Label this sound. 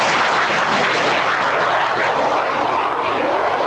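jet aircraft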